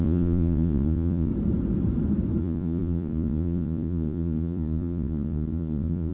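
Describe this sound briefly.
Cabin noise of a Boeing 737-800 decelerating on the runway just after landing.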